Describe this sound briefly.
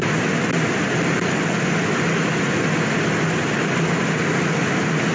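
Steady rush of fast-flowing river water, an even, unbroken noise.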